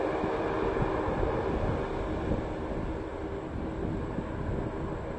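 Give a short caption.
ATR twin-turboprop airliner on its landing roll.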